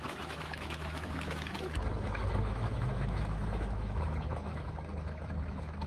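Water splashing and churning as a packed crowd of feeding fish thrashes at the surface, with many small crackling splashes. About two seconds in, the sound changes abruptly to a duller splashing with a low steady hum underneath.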